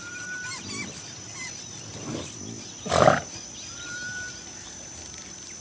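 A Cape buffalo gives one short, loud grunting call about three seconds in, over a steady high insect drone, with two short faint whistles before and after it.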